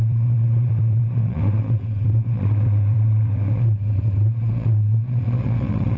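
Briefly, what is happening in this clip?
Pickup truck engine running loud and close while the truck wades through swamp water and mud.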